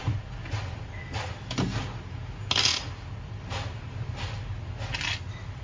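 A laptop motherboard being handled on a workbench: a series of light clicks and knocks, the sharpest about two and a half seconds in, over a steady low hum.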